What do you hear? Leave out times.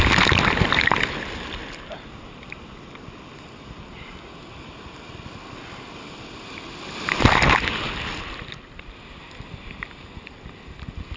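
Sea water churning and splashing over a camera at the surface of the surf.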